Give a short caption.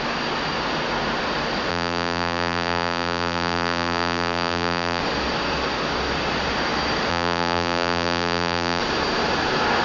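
Boeing 787-8 Dreamliner's twin turbofan engines at takeoff thrust during the takeoff roll: a steady jet rush with a thin high whine on top, growing louder as the airliner accelerates to liftoff.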